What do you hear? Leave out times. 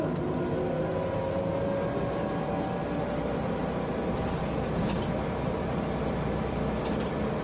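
Scania single-deck bus running along, heard from inside the rear of the cabin: the engine and transmission pull steadily, with pitch shifts as it changes speed.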